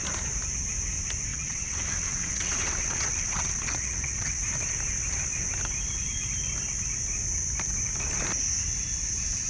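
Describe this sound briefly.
A steady, high-pitched chorus of night insects.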